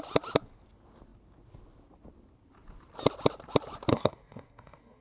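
Airsoft gun firing quick single shots: a rapid string of four sharp cracks at the start, then five more over about a second from around three seconds in.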